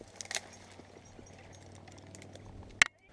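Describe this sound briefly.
Tree climber's metal rigging hardware clinking and dead branches rustling and cracking as he moves on his rope.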